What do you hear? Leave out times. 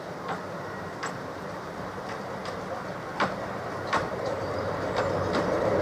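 Small narrow-gauge steam train approaching and growing steadily louder, its wheels clicking over rail joints in pairs.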